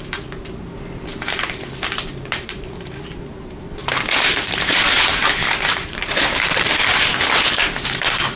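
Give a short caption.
Small clear plastic zip bags of round diamond-painting drills crinkling as they are handled and turned, in irregular bouts with a short lull early on.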